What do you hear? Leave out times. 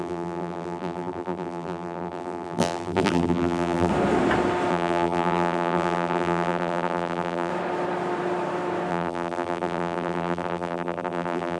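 Inside a JR 415-series electric train pulling into and standing at a station: a steady whine of on-board equipment with several held tones.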